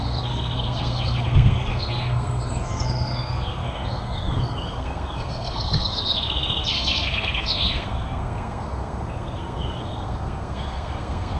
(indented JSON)
{
  "title": "wermelskirchen, hünger: friedhof - the city, the country & me: cemetery",
  "date": "2011-05-06 10:27:00",
  "description": "singing birds, a gardener and in the background the sound of the motorway a1\nthe city, the country & me: may 6, 2011",
  "latitude": "51.14",
  "longitude": "7.18",
  "altitude": "282",
  "timezone": "Europe/Berlin"
}